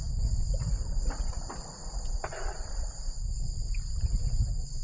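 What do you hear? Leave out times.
Kayak paddling on a river: running water and irregular paddle splashes, with a steady high insect buzz behind them.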